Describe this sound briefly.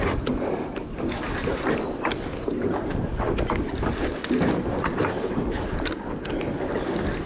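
Steady wind noise on the microphone and water against a fishing boat's hull, with scattered sharp clicks and knocks.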